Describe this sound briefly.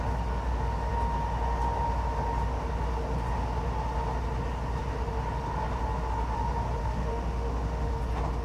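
Passenger train running steadily, heard from on board.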